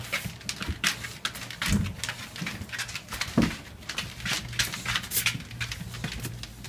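English Bulldog puppy moving about: a string of irregular scratchy clicks and rustles, with two soft thumps, about two seconds in and again a little later, over a faint steady low hum.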